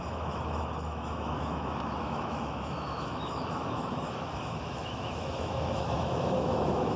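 Steady road traffic noise, a continuous rumble and hiss that swells louder near the end as a vehicle goes by.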